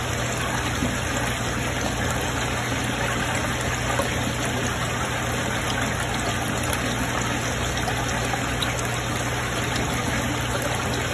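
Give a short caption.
Steady trickle of circulating water in a koi fry tank, over a low, even hum.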